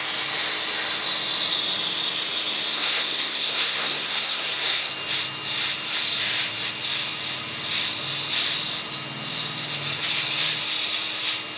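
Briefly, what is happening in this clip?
Pet grooming blower dryer running, blowing air onto a cat's coat: a loud, steady rush of air with a constant motor hum under it.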